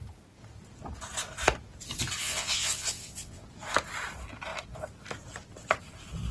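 Mostly near silence with faint, scattered taps and scrapes of a spatula lifting rolled ice cream off a steel cold plate and setting the rolls into a paper cup, with a brief soft rustle about two seconds in.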